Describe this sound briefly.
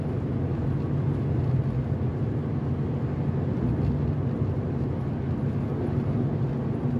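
Steady road noise inside a car at freeway speed on wet pavement: a low rumble of tyres and engine, with a few faint ticks.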